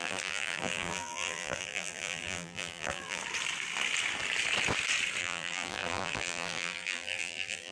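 Footsteps crunching on gravel: a handful of separate crunches spread out over a steady background hiss.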